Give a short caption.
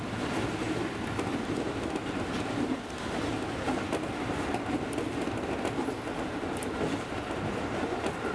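A JR 207 series 900-subseries electric commuter train running along the line, heard from inside the driver's cab: a steady rumble of wheels on rail with light clicking.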